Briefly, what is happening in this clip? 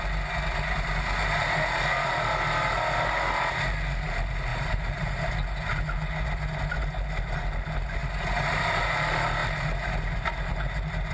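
Sand rail dune buggy's engine running steadily as it drives across the sand.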